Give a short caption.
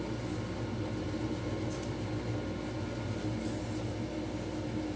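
Wood lathe running at a steady speed, spinning a resin pen blank while a paper towel is held against it to apply the finish. A steady machine hum with several held tones and no change in speed.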